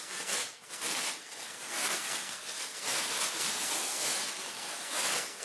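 Plastic packaging bag rustling and crinkling in uneven bursts as a folded electric scooter is pulled out of it.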